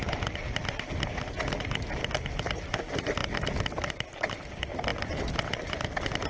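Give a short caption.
Mountain bike descending fast over loose, rocky dirt: continuous crunching of the tyres on gravel and rattling of the bike over the bumps, with many small knocks throughout.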